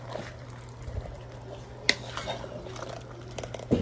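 Pork stew sizzling and bubbling in a pan as it is stirred with a wooden spoon, with one sharp knock about two seconds in.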